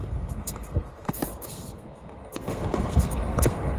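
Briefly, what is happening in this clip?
Tennis rally on a hard court.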